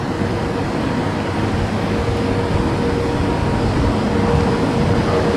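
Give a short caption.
Underground MRT station ambience: a steady rumble with a low mechanical hum, growing gradually louder.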